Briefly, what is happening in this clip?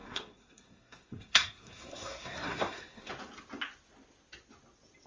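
Stiff waterproof fabric of a roll-top canoe pack rustling and crinkling in irregular bursts as its top is folded and rolled down to press the air out.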